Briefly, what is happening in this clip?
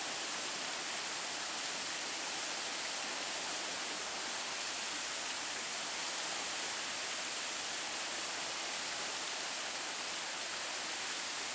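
Water of a spring-fed stream rushing over shallow rapids in a channel, a steady, unbroken rush.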